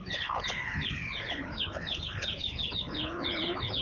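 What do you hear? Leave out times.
Fighting rooster pecking rapidly at grain held in a hand and a steel cup, with chickens clucking.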